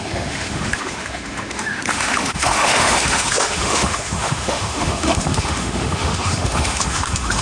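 Choppy water splashing and sloshing right at the microphone, with wind buffeting it. There is a sharp slap about three seconds in.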